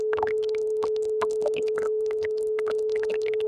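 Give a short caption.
An isochronic tone at one steady pitch, a little below 500 Hz, laid over the trickling and bubbling of a babbling brook.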